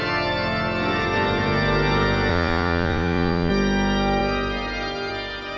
Organ concert Marienkirche - 7/7 Organ concert Marienkirche
07 Johann Sebastian Bach_ Prelude D-Dur